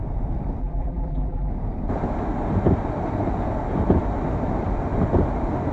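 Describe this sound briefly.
Steady rumble of a car driving on a snow-covered road through a blizzard, with wind.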